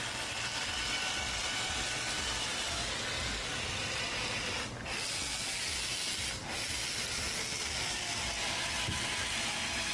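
Electric caulking gun running steadily as it drives a bead of windshield urethane out of a sausage pack. It stops briefly twice, about halfway through and again a little later.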